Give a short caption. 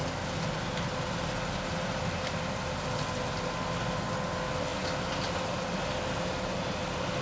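A John Deere combine harvesting soybeans, its engine and threshing machinery running with a steady drone and a few held whining tones.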